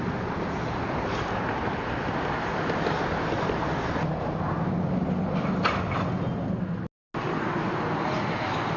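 Steady low rumble of road traffic, broken by a brief total dropout about three quarters of the way through.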